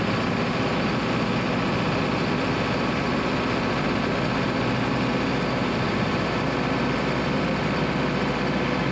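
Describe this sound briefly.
Land Rover 109 fitted with a 2002 Defender turbo diesel engine (a Td5 five-cylinder), running steadily while driving along. It is heard inside the cab together with road and drivetrain noise, with no gear changes or rev swings.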